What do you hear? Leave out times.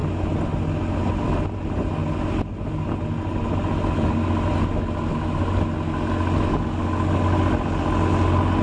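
Wooden fishing boat's engine running steadily under way, a constant low drone.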